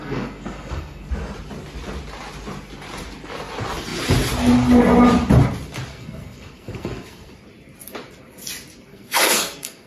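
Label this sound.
masking tape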